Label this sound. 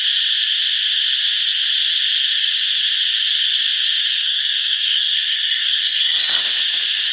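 insects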